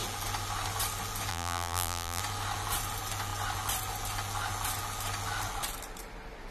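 Rotary automatic tape cutter/dispenser running: a steady motor hum with irregular sharp clicks about once a second, the hum stopping about five and a half seconds in. A short loud rasp at the very start.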